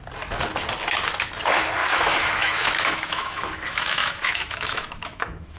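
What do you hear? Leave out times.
Clear plastic blister packaging crinkling and crackling as it is handled and opened, in two long stretches.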